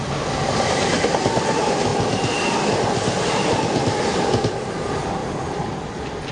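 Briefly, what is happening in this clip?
Freight train wagons, Cargowaggon covered vans, rolling steadily past on the rails.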